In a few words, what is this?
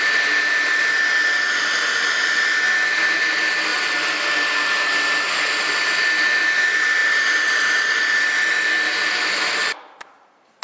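vacuum cleaner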